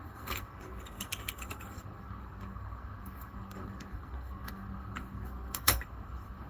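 Light plastic clicks and rustling as washi tape is pulled out of a small plastic animal-shaped tape dispenser, with one sharp snap about five and a half seconds in as the strip is cut off on the dispenser's cutter.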